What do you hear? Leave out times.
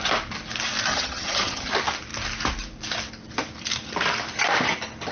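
Panini Select hobby boxes being torn open and their foil-wrapped card packs handled, giving faint, irregular bursts of crinkling and tearing. A faint steady hum sits underneath.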